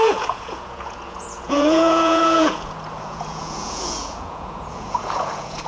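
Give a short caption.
Electric motor of a small 3D-printed radio-controlled water jet boat whining in three bursts, its pitch rising and falling with the throttle.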